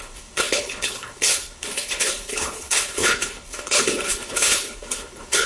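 Irregular metallic clicks, clinks and short scrapes as a screwdriver and fingers work the metal clips of a recessed light housing into a ceiling hole, the clip binding because the double layer of sheetrock is so thick.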